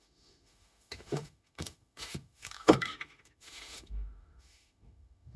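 Ceramic tiles being slid and set down on a workbench: a series of separate clacks and short scrapes, the loudest about two and a half seconds in.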